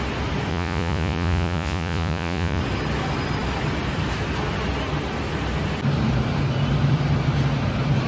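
Bakery dough sheeting machinery running steadily: a low motor hum under a broad hiss, the hum growing louder about six seconds in.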